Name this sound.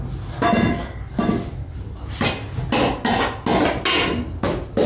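spoon and bowl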